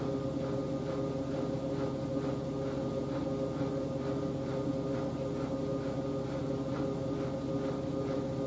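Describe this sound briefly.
Siemens Siwamat IQ 716 front-loading washing machine spinning its drum at a steady speed: an unchanging motor and drum whine with a faint high-pitched tone above it.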